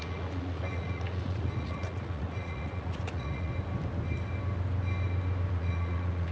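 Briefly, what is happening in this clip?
Diesel locomotive of an approaching train, a steady low engine drone growing louder.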